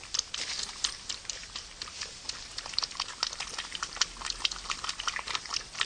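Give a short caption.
South American coatis lapping water from a basin: a continuous rapid run of small wet clicks.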